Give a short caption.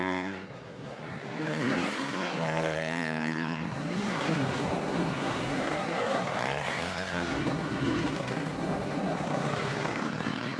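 Motocross dirt bikes running hard on the track, their engines revving up and falling away again and again as riders work the throttle through corners and straights.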